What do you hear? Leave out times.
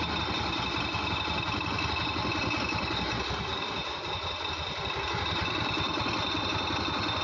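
TVS Jupiter scooter's single-cylinder engine idling steadily on its side stand, with a noise from the engine. The mechanic traces it to the self-starter ratchet rubbing while the side stand is down.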